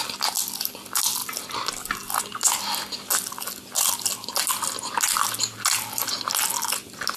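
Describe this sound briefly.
Close-miked eating of pizza: bites and chewing with many sharp, irregular mouth clicks.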